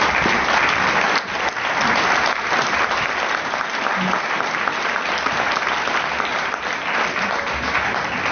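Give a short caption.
A group of people applauding.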